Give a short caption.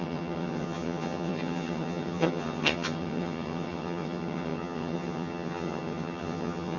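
Jeans being pushed into a Bosch front-loading washing machine drum, with a few soft knocks.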